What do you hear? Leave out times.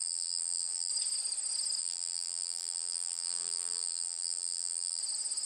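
A steady, high-pitched chorus of insects that goes on without a break.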